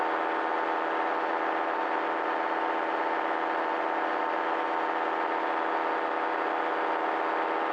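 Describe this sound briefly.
Paramotor engine and propeller running steadily: an even drone whose pitch and loudness hold constant throughout.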